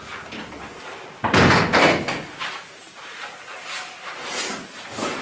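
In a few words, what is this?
bang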